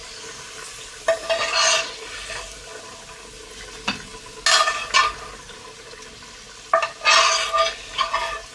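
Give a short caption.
A metal slotted spatula scrapes through a pan of hot frying oil, lifting fried potato chips out onto a platter, with a light sizzle of the oil.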